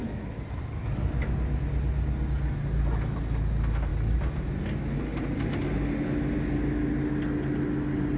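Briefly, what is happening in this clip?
Bobcat telehandler's engine running under hydraulic load as the boom works a pallet of concrete blocks.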